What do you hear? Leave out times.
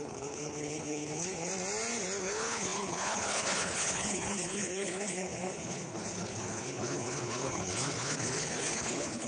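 Thai long-tail boat engines running hard at speed as the boats pass one after another, several engines overlapping.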